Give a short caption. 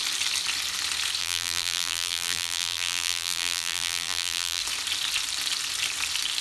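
Marinated chicken wings sizzling as they pan-fry in a nonstick frying pan, a steady hiss, with a few faint clicks as chopsticks turn the pieces.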